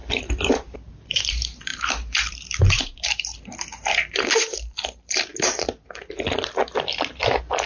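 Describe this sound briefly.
Close-miked ASMR eating: biting and chewing food. It is a dense, irregular run of sharp crunches and clicks, with a couple of longer chewing stretches.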